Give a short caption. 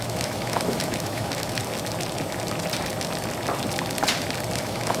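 Thick red bean soup with knife-cut noodles boiling in a pot: large bubbles rising and breaking at the surface with irregular soft pops over a faint steady bubbling.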